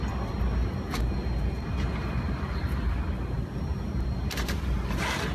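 Steady low rumble with a few light clicks and a short scrape near the end as a screwdriver works the terminal screws of a circuit breaker.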